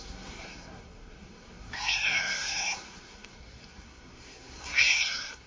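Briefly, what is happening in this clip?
Calico cat meowing repeatedly.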